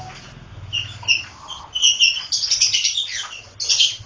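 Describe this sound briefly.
Lovebirds chirping.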